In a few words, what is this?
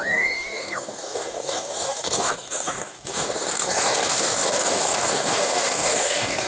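sled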